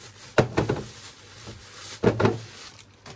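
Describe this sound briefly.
Plastic bags of food rustling and crinkling as they are handled in a refrigerator drawer, with several clunks of plastic drawers, baskets and containers being knocked or set down.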